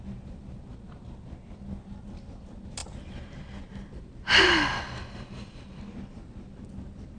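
A person's loud, exasperated sigh into the microphone about halfway through, a short breathy exhale falling in pitch, over a steady low hum.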